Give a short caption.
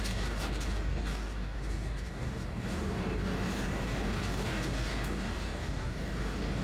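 Passenger carriages of a departing locomotive-hauled train rolling past close by, wheels rumbling and clicking steadily over the rails and points.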